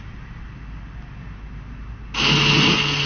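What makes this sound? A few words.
electric motor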